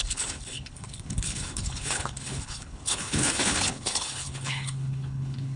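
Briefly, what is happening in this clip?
Irregular clinks, crunches and scrapes of burnt debris and broken glass being handled inside a fire-gutted truck cab.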